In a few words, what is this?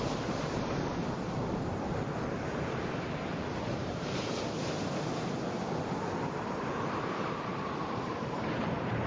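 ocean waves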